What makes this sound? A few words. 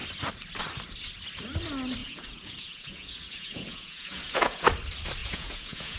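cattle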